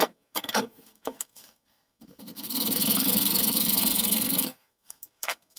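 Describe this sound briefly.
Hacksaw cutting through a piece of scrap brass clamped in a bench vise, with a faint metallic ring under the sawing.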